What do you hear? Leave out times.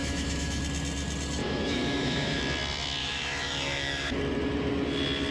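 Table saw fitted with a stacked dado blade set running steadily while cutting a dado groove in a plywood board, a continuous motor hum and whine.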